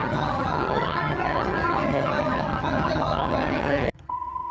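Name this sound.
test tone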